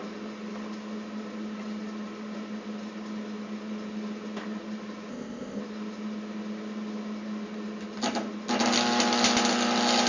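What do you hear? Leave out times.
Stick (arc) welding with a stainless steel rod: the arc crackles and hisses in two runs.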